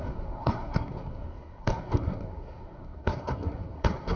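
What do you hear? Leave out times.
Fireworks display shells bursting: sharp bangs at irregular intervals, each trailing off in a short echo.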